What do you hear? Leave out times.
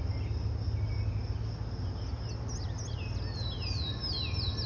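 Outdoor nature ambience: birds singing in repeated falling trills over a steady high insect drone and a low rumble.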